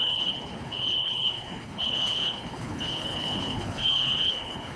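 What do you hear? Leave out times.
Building fire alarm going off.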